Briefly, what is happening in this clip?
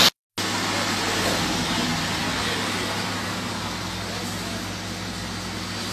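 Steady low hum under a haze of street traffic noise.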